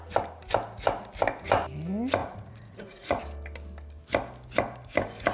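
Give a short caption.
Chef's knives slicing Korean radish into thin matchsticks on a wooden cutting board.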